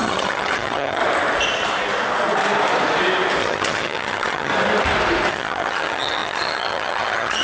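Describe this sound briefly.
Table tennis balls clicking off bats and tables in repeated rallies, with the short ringing ticks of balls bouncing on the table tops, coming from many tables at once in a large hall, over a murmur of players' voices.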